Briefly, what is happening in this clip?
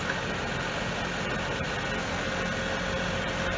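Engine of an amphibious Truxor reed cutter idling steadily.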